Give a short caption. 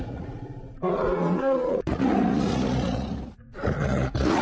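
Big-cat roars and snarls given as the voice of Smilodon, the sabre-toothed cat: about five loud roars in a row with short breaks between them.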